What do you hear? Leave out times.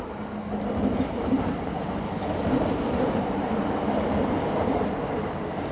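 Czech Railways Škoda RegioPanter electric multiple unit passing close by, its wheels clattering over rail joints and points with a low hum underneath.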